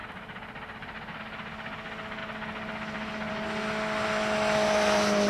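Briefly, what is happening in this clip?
NSW 38 class steam locomotive 3801 working hard at the head of a passenger train as it approaches.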